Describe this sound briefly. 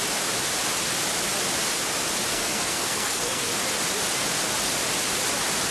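Arvalem (Harvalem) waterfall, close to the plunging water: a steady, unbroken rush of falling water, more hiss than rumble.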